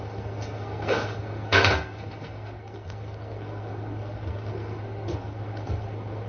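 A knock followed about half a second later by a louder, short clatter, as of a lap tray or dish being set down, over a steady low hum.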